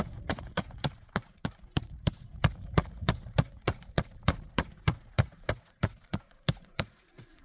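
A hand slapping a goat carcass in a steady rhythm, about three sharp smacks a second, as its hide is beaten loose for skinning.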